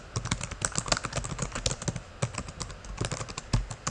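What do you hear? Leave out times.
Typing on a computer keyboard.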